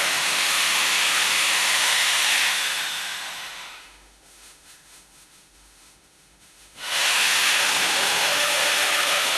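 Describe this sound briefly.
Corded electric drill boring into the wall in two long runs.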